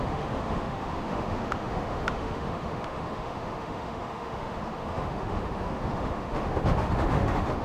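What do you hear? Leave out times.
Heavy ocean surf breaking below a cliff, a steady rushing roar mixed with wind on the microphone.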